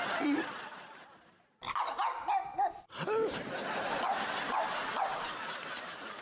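Pug barking: a quick run of about four short barks about one and a half seconds in, then a few scattered barks over a steady hiss.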